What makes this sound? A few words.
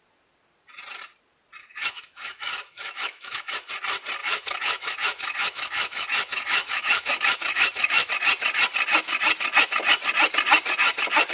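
bow saw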